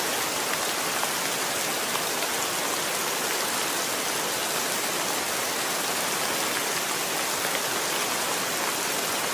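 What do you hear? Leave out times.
Heavy rain falling steadily and splashing on wet stone steps.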